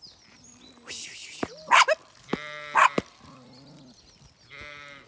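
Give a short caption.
Zwartbles ewes and lambs bleating, about half a dozen separate calls, some long and wavering and some short and higher, with small birds chirping faintly behind them.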